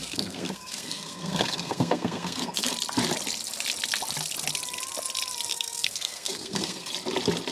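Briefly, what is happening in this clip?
Water running and splashing steadily as it is collected into containers, with a few sharp knocks from the containers being handled.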